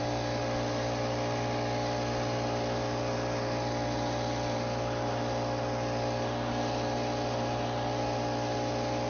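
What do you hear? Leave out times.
Little Wonder Optimax walk-behind blower, its gas engine and fan running steadily at an unchanging pitch.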